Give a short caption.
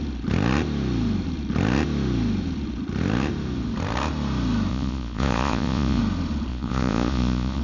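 Cotton Triumph classic scrambler's engine running.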